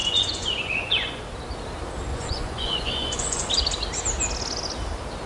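Small songbirds singing outdoors: quick chirps, slurred notes and rapid trills, in a burst at the start and another about two and a half seconds in, over a low steady rumble.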